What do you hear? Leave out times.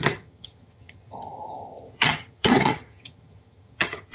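Scattered light clicks and taps of colored pencils and art supplies being handled and set down on a desk and cutting mat.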